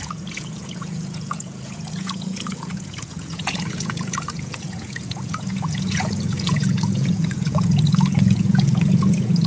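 Water trickling and dribbling in a shallow fish pond, with scattered small splashes. It grows louder in the second half and cuts off suddenly near the end.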